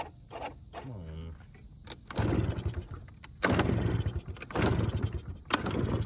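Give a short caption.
Honda Spree scooter's small two-stroke engine being cranked in repeated bursts, its cylinder flooded with two-stroke oil.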